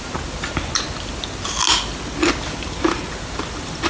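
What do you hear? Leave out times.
Chewing and crunching of raw carrot sticks and other raw vegetables, in many small irregular crunches.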